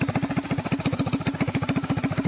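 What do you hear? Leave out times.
Modified Predator 212cc single-cylinder engine on a mini bike running steadily at idle, with a rapid, even beat.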